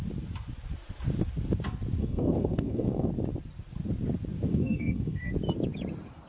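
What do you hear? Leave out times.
Wind buffeting an outdoor camera microphone, a deep rumble that swells and fades in gusts.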